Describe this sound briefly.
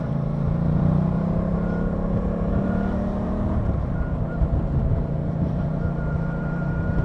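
Aprilia Tuono 660's parallel-twin engine heard from on the bike, pulling at low revs.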